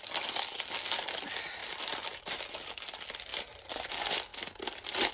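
Packaging crinkling and rustling as items are handled and unwrapped by hand, with many short crackles.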